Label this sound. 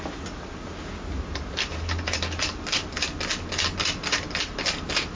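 tripod dolly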